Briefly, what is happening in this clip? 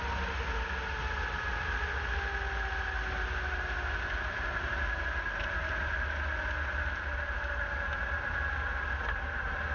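Drag race car slowing under its parachutes after a run: heavy wind rumble on the onboard microphone and the engine and driveline running, with several whines falling slowly in pitch as the speed drops.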